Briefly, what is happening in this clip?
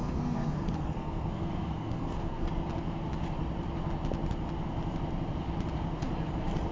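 Diesel passenger train running, heard from inside the carriage: a steady rumble with a low engine hum and occasional light clicks.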